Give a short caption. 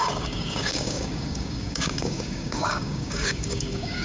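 A metal ladle stirring thick potato kadhi in a metal kadhai, knocking and scraping against the pan with about eight sharp clinks at uneven intervals, over a low steady rumble.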